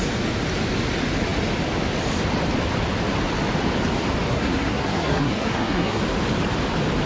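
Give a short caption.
Mountain stream rushing steadily, a loud, even wash of water running high.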